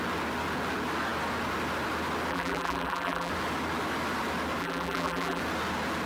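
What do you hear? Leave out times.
Loud, steady rushing noise with a low hum underneath, holding an even level throughout.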